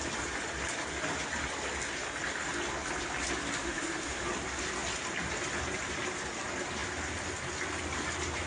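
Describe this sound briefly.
Steady rain falling on standing water over a stone-paved courtyard, a constant hiss with scattered sharper taps of single drops landing close by.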